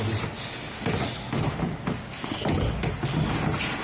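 Scattered knocks and clunks from a Skoda Favorit's front seat being pulled and worked loose by hand.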